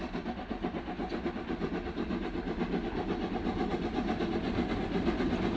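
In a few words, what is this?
train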